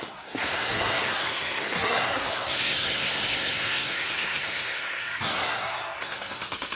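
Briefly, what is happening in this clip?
Machine-gun fire in long, near-continuous bursts, with short breaks a few times.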